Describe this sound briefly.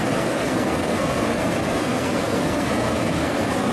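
Swollen river rapids of a flooded waterfall rushing loudly and steadily as churning water.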